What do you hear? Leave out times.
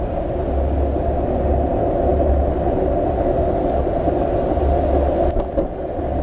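Steady wind rumble and road noise on a bicycle-mounted GoPro during a ride along city streets, with light car traffic.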